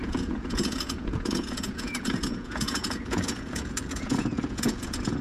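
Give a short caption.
Wiegand summer bobsled running down its steel trough at speed: a steady rumble with many sharp clacks and rattles throughout.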